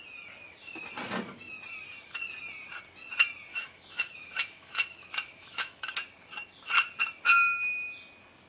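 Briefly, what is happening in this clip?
Steel ball joint press parts (adapter cups, spacer block and C-frame) clinking and knocking against a rusty Dana 30 steering knuckle and steel bench as the press is fitted.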